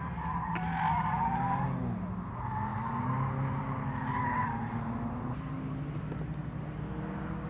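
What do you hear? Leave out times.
Cars lapping a road racing circuit, their engine notes rising and falling with throttle and shifts.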